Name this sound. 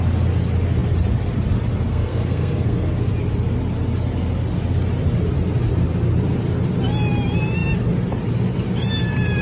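cat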